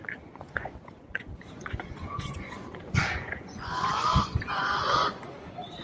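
Loud, harsh honking calls of a large bird: three or four raspy calls of about half a second each, starting about halfway through.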